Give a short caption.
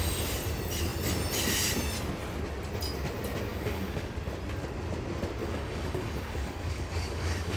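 Freight cars rolling past close by: a steady rumble of steel wheels on the rail.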